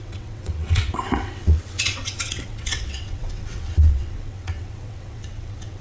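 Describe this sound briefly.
Small metal clicks and taps of hand tools working on a graphics card circuit board as new capacitors are fitted. The taps are irregular.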